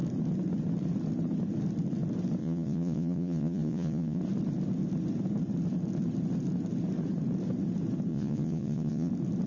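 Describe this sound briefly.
Passenger jet engines at takeoff thrust, heard inside the cabin during the takeoff roll: a loud, steady low rumble that holds unchanged throughout.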